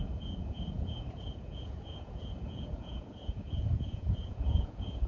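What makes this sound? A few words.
cricket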